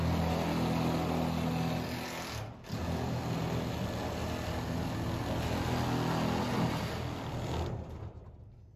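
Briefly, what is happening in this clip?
DeWalt cordless electric metal shears running as they cut through a ribbed steel panel, curling off a strip of metal.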